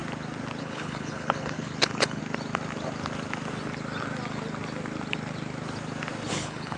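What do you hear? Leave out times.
A steady wash of outdoor noise from rain and a swollen, fast-running river in flood.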